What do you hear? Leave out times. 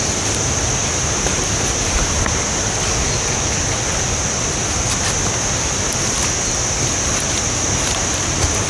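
Insects buzzing steadily at a high pitch, with a few soft clicks and taps from a knife trimming raw chicken over a clay bowl.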